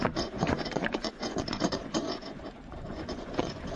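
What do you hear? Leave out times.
Eskute Netuno Pro electric mountain bike clattering over a rough, rocky trail: a dense, irregular run of rattles, clicks and knocks from the drivetrain, chain and fittings as the wheels hit bumps.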